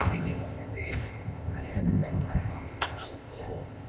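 Distant voices calling out across an open field, with two sharp knocks about three seconds apart.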